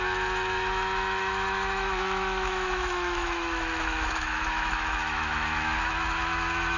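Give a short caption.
Racing motorcycle engine at speed, heard from an onboard camera: its note climbs slowly under throttle and falls away on braking.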